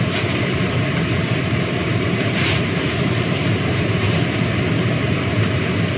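Steady low rumbling hum of a kitchen range hood's exhaust fan, with a few light clicks and clatters of vegetables and dishes being handled at the sink.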